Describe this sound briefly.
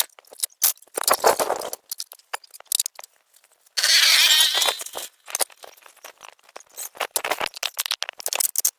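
Aerosol cleaner spraying through a straw into a motor-scooter throttle body in hissing bursts.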